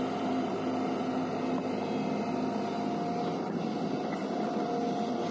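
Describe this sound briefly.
JCB tracked excavator's diesel engine and hydraulics running steadily under load, a constant mechanical drone with a steady whining tone, as the arm swings and the bucket dumps and digs sand.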